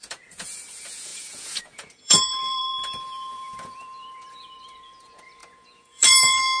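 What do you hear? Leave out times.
Small tuned handbells struck one at a time.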